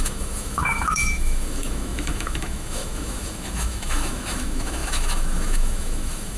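Watercolour brush stroking wet paint onto cold-pressed cotton watercolour paper: faint, soft scratching. There are two sharper clicks, about half a second in and near the end.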